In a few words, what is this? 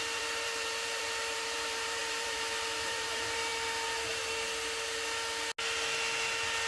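CNC router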